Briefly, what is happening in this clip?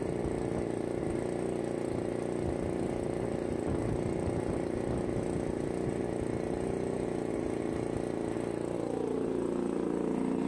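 Gasoline engine of a large RC model aeroplane running steadily on the ground at part throttle.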